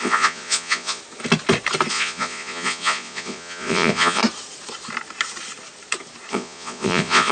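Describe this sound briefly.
Desktop corner-rounder punch clunking shut on the corners of card stock, about ten sharp clicks at uneven intervals, some in quick pairs, with card sliding and rustling as the pieces are turned between punches.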